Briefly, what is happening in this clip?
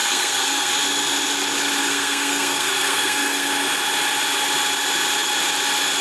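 Food processor motor running steadily with a whine, whipping instant coffee, sugar and hot water into dalgona foam.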